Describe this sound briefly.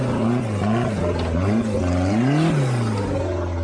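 Off-road 4x4's engine revving up and down again and again.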